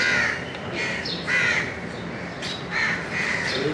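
A bird's harsh calls, three of them about a second and a half apart.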